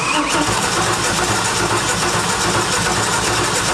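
Starter cranking the engine of a mid-engine 1967 Mustang fastback steadily without it catching. It starts abruptly just after the start. The engine won't fire, a fault the crew traces to the ECU getting no crank-position signal.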